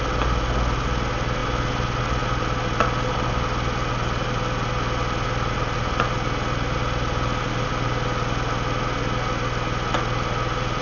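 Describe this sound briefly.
Steady, even hum with faint high-pitched tones, like a fan or electrical noise, broken now and then by a few faint clicks.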